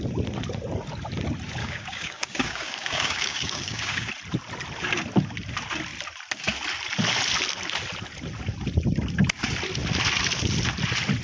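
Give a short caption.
Repeated splashing as a long wooden pole is plunged and beaten into shallow sea water beside an outrigger boat, the usual way of scaring fish toward a set net.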